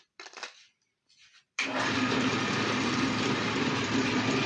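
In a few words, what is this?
meat grinder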